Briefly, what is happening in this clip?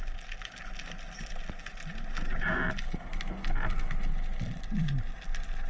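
Underwater sound picked up through an action camera's housing: shifting water noise and scattered small clicks.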